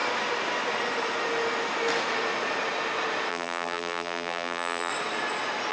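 Electric-hauled passenger train of InterCity coaches rolling slowly out along the platform: a steady rolling rumble of wheels and coaches with a faint hum, a thin high wheel squeal partway through and a couple of light clicks.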